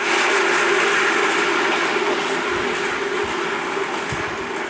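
Lazy Susan turntable set spinning by hand, its bearing giving a rolling rumble with a steady hum that starts suddenly and slowly fades as it coasts down.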